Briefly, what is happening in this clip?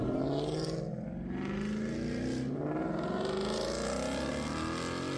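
Ford Mustang engines revving and accelerating hard as the cars pull away, the pitch climbing several times.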